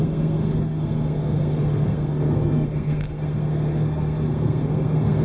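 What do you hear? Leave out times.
Renault Mégane RS 250's turbocharged 2.0-litre four-cylinder engine heard from inside the cabin while driving along a winding road.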